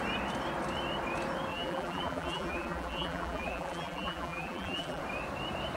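A chorus of small animals calling: many short rising peeps repeating several times a second, over a faint low rumble from the distant approaching VIA Rail train.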